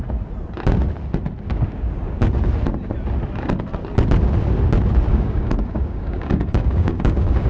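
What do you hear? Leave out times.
Fireworks display: a continuous run of sharp bangs from exploding shells, with a rumble between them.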